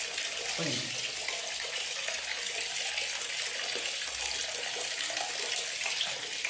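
Tap water pouring from a pipe into a plastic basin, a steady splashing hiss.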